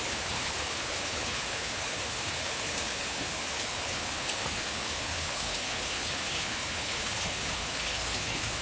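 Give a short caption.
Steady rain falling on a wet cobbled street, with water running off across it.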